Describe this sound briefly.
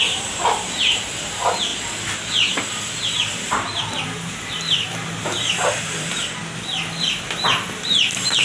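Chickens calling.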